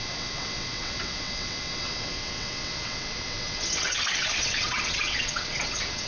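Meat juices poured from a crinkling foil-lined tray into a pot, dribbling and splashing, with the foil rustling; it starts about four seconds in, after only a faint steady hum.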